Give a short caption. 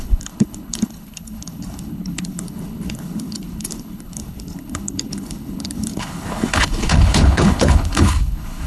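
Melting snow on a metal roof edge, faint scattered ticks of dripping and slush.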